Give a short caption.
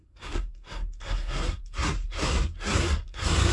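Hand tool worked back and forth on a wooden frame.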